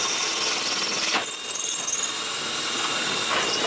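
Power drill boring a nail hole through a roofing slate, running steadily under load and stopping abruptly at the very end.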